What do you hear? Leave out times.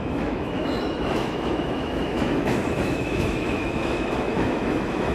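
R160-series New York City subway train running past the platform: a loud, steady rumble of the cars on the track, with a high-pitched squeal of the wheels that comes and goes.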